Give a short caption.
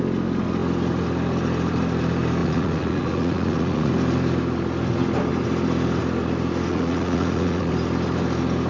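Kubota B2601 compact tractor's three-cylinder diesel engine running steadily under load as the front-end loader bucket digs at tree roots.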